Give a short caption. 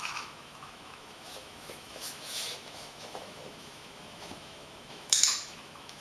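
Scattered small clicks and rustles of handling.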